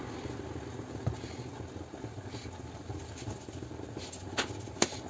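Soft rustle of hands pinching off and rolling wheat-flour puri dough into small balls between the palms, with three sharp little clicks near the end.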